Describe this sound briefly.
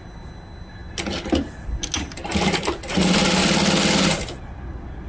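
Industrial sewing machine stitching a zipper tape onto upholstery fabric.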